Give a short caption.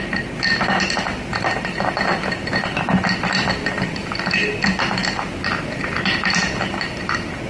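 Wooden spoon stirring in a glass of strawberry milk, clinking against the glass again and again with a faint ring.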